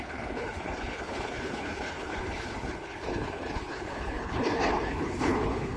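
Steady drone of the ferry's machinery heard from an open deck, with wind rumbling on the microphone and a faint high whine running through it; a louder rush of noise rises about five seconds in.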